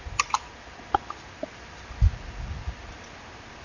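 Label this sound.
keyboard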